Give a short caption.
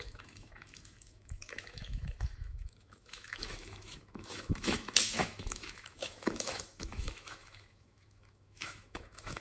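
Thick slime being kneaded, squeezed and stretched by hand in a glass dish: irregular wet squishing with sticky crackles and pops.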